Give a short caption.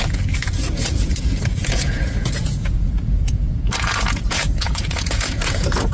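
Crinkly packaging of a diamond painting kit being handled.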